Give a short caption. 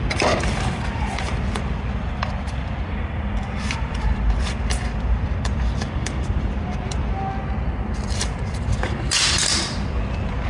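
Adhesive foam sealing strip being handled, cut and peeled for fitting to a radiator: scattered rustles, clicks and snips.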